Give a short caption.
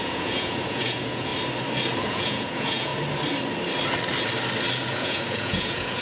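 Radio-controlled model trucks and construction machines running, with steady mechanical motor noise.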